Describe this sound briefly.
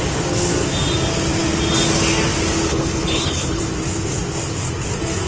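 Steady road traffic noise with indistinct voices talking.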